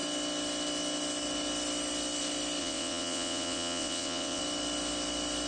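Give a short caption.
Parkside PHD 170 D2 electric pressure washer running steadily, its motor and pump humming under the hiss of the water jet hitting patio paving.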